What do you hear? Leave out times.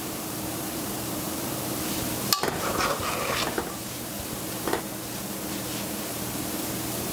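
Metal spoon scraping and clinking against a stainless steel mixing bowl as stiff divinity candy is scooped out.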